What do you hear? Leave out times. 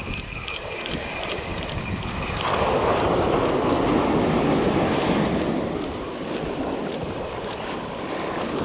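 Surf breaking and washing up the sand in repeated swells, with wind rumbling on the microphone.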